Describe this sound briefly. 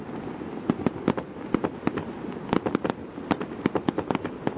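Aerial fireworks bursting in quick succession.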